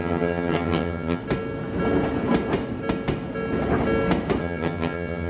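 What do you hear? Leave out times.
Japanese railway level-crossing warning bell ringing steadily.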